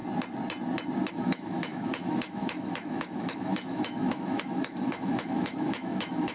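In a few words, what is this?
hammer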